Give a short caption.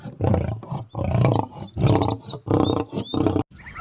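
A male lion roaring: a series of deep repeated calls with one longer call falling in pitch, light high chirps above them.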